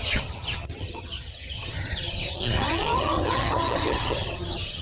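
Chicken calling faintly, one drawn-out call about halfway through that bends up and down in pitch, with small birds chirping faintly.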